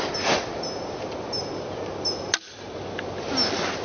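A Sako bolt-action rifle's trigger dry-fired: one sharp metallic click about two and a half seconds in. Small birds chirp briefly several times in the background.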